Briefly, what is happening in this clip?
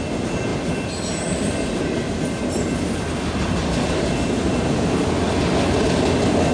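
Freight train cars rolling past: a steady rumble of steel wheels on the rails with clattering over the rail joints. There are several brief high wheel squeals along the way.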